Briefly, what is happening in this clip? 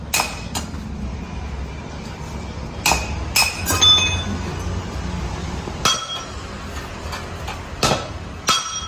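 Hand hammer striking metal on a steel block: irregular blows, each with a short ringing metallic clink, over a steady low hum.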